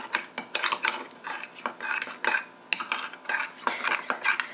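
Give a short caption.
Metal spoon stirring a cornstarch-and-water slurry in a glass measuring cup, clinking quickly and irregularly against the glass.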